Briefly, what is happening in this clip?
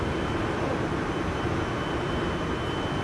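JR Central 373 series electric multiple unit heard from inside the train: a steady rolling rumble of wheels on rail with an even electrical hum over it.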